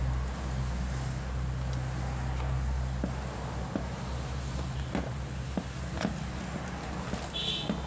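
Small sharp clicks and taps from fine wires and a diode lead being handled and twisted together by hand, about half a dozen spread over the middle and end. Under them runs a steady low hum.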